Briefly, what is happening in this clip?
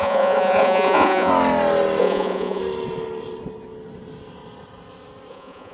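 The five-cylinder Moki 250 radial engine of a large radio-controlled Yak-11 model runs at high power over three low fly-bys.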